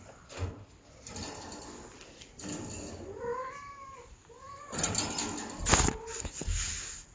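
Ragdoll cat giving two short meows about halfway through, among stretches of rustling and scuffling noise that is loudest about five and a half seconds in.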